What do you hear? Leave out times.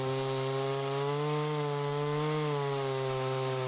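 Two-stroke chainsaw on a mini mill ripping lengthwise through a log, running at high speed under load.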